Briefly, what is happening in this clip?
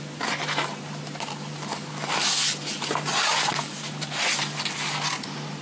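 Paper and card pages of a handmade journal being turned and handled: soft, scattered rustles and swishes with a few small clicks, over a faint steady low hum.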